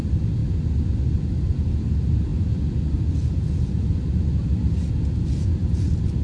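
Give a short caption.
Steady low rumble of a jet airliner's cabin in flight: engine and airflow noise heard from a window seat, even in level throughout.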